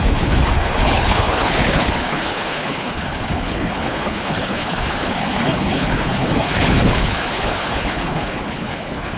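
Ocean waves breaking and washing around granite boulders at the shore, a continuous rushing surf, with wind rumbling on the microphone. One wave breaks louder about six and a half seconds in.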